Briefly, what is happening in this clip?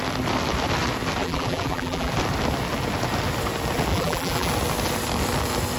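Wind rushing over the microphone on a vehicle travelling at highway speed, over steady engine and road noise with a faint engine hum.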